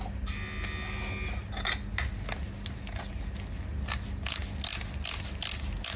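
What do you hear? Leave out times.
Plastic parts of a 3D-printed tattoo pen being handled and fitted together: scattered clicks and short scraping bursts.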